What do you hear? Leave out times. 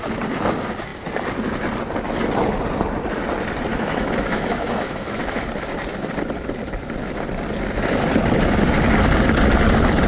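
Vehicle running while riding, with rushing wind noise.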